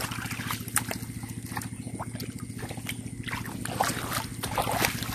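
Splashing and sloshing in shallow muddy water as a catfish is grabbed by hand, in short irregular splashes. A steady low hum runs underneath.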